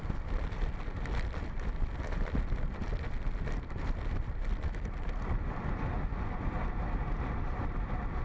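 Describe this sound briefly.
Wind rushing over the microphone of a camera mounted on a racing bicycle riding at speed, with tyre noise from the road and frequent rattling clicks from the mount over the rough surface.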